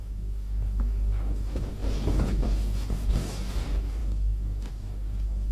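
Soft rustling with scattered small clicks, strongest in the middle, over a steady low electrical hum.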